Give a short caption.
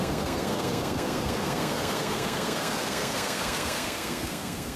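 Ocean surf: waves breaking and washing in over the shore in a continuous rushing hiss.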